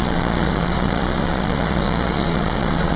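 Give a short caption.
Crested kingfisher giving harsh rattling calls in three short bursts.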